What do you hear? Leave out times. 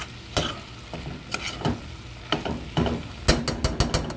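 A metal spoon stirs chicken pieces through a thick masala in a stainless steel pot, knocking against the pot's sides and bottom again and again over a steady sizzle of frying.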